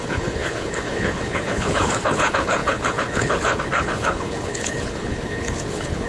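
Dog panting close to the microphone, a quick even rhythm of about four or five breaths a second, louder in the middle.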